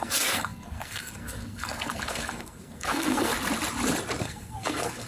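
Splashing and sloshing of a person wading through shallow, calm seawater on foot: a few separate splashes first, then steadier sloshing in the second half as the legs push through the water.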